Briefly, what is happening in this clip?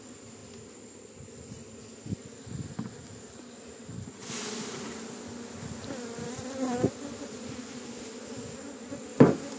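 A large honeybee colony buzzing around an opened hive in a steady hum, with single bees flying close past.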